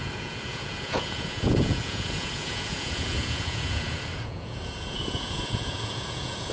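Bullsnake giving a loud defensive hiss made by forcing air out with each breath, a long steady hiss broken by a short pause for breath about four and a half seconds in. A sharp click and then a low thump come near the two-second mark.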